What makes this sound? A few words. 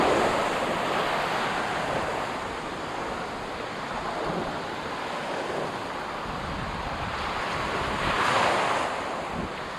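surf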